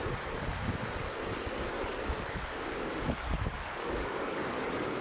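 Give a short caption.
Wind blowing on the microphone: gusty low rumble over a steady hiss.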